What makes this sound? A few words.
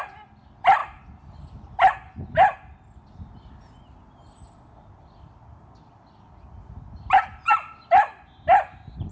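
dog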